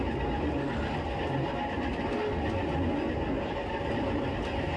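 Höllentalbahn electric narrow-gauge railcar running along the track, heard from its cab: a steady rumble of wheels and running gear.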